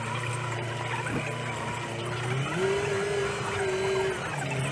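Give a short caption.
Tractor engine heard faintly from inside the cab.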